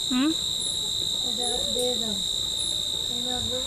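Night insect chorus: crickets trilling as a steady, unbroken high-pitched tone, with a second insect chirping about once a second. A brief rising vocal sound comes about half a second in, and faint voices murmur underneath.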